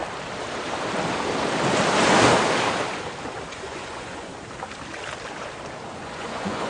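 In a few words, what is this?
water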